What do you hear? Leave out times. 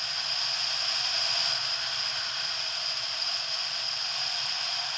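Steady wind and road rush on a camera mounted on a moving motorcycle, with no clear engine note.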